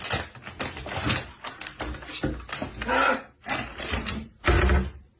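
Sable scrabbling over the top edge of a wooden cabinet and clambering down into it: a quick, irregular run of claw clicks and scratches on wood, with one louder thump about four and a half seconds in.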